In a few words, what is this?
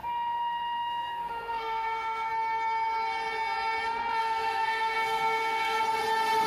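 train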